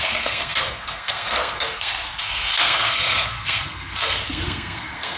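A cordless drill drives a screw into a galvanized steel drywall profile in a loud burst lasting about a second, near the middle. Around it are scraping and clicks from the metal studs being handled.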